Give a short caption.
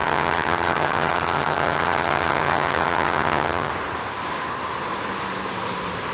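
Boeing 737 airliner's turbofan engines running with a loud, steady roar as the jet moves along the airfield.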